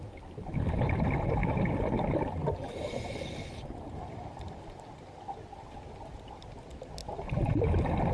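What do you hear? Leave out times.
Scuba diver breathing through a regulator underwater, heard from close by.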